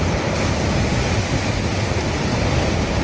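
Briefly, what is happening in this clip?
Surf breaking on a beach with wind buffeting the microphone, a steady rushing noise with a low rumble.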